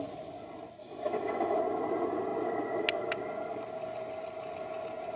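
Engine sound of a Henglong RC T-72 tank, its built-in sound unit playing a diesel tank engine through a small speaker. It gets louder about a second in, then runs steadily. Two sharp clicks come about three seconds in.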